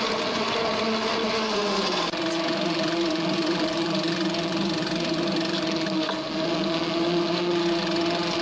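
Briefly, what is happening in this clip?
A steady, loud mechanical hum or buzz with a clear pitch, like a small motor running.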